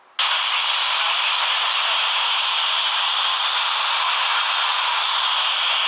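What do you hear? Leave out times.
Handheld FM radio receiver's speaker hissing with loud, even static.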